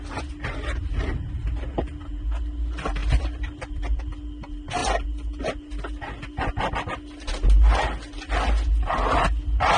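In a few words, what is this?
trowel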